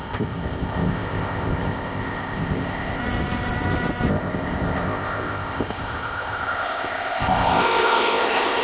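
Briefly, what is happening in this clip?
Farm machinery engines running, a Kubota combine harvester unloading paddy through its auger into a carrying tank.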